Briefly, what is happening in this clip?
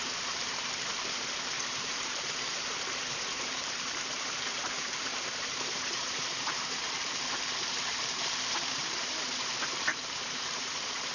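Steady rush of flowing water.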